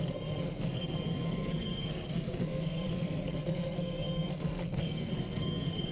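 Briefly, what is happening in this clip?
Light helicopter in cruising flight, heard from inside the cockpit: a loud, steady drone of engine and rotor with a thin, steady whine above it.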